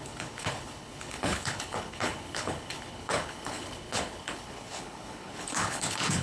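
Footsteps of a dog wearing sneakers on a wooden floor: light, irregular taps and clicks, bunched more closely near the end.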